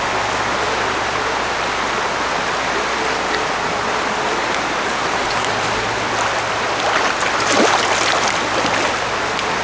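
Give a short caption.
Steady rush of river water.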